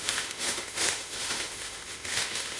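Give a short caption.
Thin plastic bag crinkling and rustling as a ceramic foam filter is slid into it and handled.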